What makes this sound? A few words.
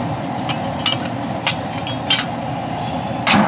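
inducer fan motor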